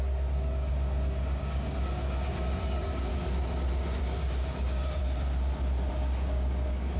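EMD diesel-electric freight locomotives, an SD70MAC followed by an SD40-2, passing close by under power. Their two-stroke diesel engines make a loud, steady low rumble.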